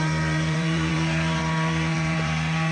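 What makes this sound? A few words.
two-stroke engine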